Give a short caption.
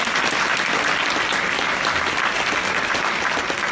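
Audience applauding.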